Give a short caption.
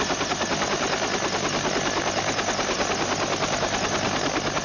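Bell UH-1H Huey helicopter in flight: the fast, steady beat of its two-bladed main rotor over the whine of its Lycoming T53 turboshaft, the whine drifting slightly up and down in pitch.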